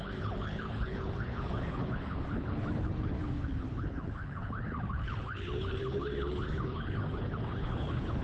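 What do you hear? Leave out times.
Police siren in a fast yelp.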